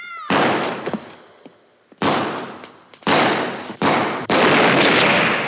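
Six loud gunshots in quick, uneven succession, each with a long echoing decay.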